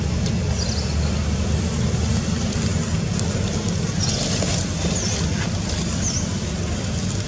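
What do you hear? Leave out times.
Outdoor ambience: a steady low rumble.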